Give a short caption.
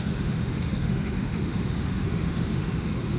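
A steady, high-pitched chorus of summer insects with fast regular pulses, over a low steady rumble.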